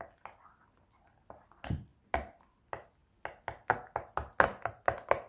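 Metal spoon stirring a thick yogurt-and-spice marinade in a glass bowl, clinking against the glass in short irregular strokes. The strokes come faster in the second half.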